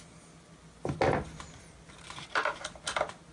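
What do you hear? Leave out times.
Irregular small clicks and taps of hands working the speaker's mounting hardware (screws, washers, nuts) on a car door panel.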